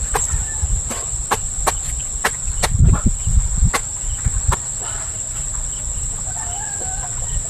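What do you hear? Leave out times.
A steady high-pitched insect drone, like a cricket or cicada, with scattered sharp clicks.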